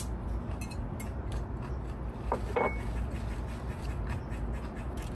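Eating utensils clicking lightly against dishes, with one sharper clink about two and a half seconds in that rings briefly.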